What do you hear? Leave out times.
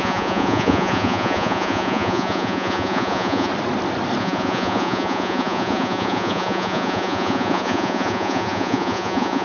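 Steady, even rush of water along the hull of a river cruise ship under way.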